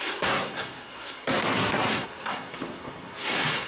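Knocks and clatter of a wooden plank and a plastic side skirt being handled and set down on a folding work table, several separate knocks with the loudest about one and a half seconds in, then a softer swell of noise near the end.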